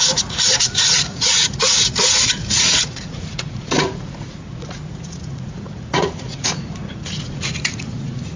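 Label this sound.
sandpaper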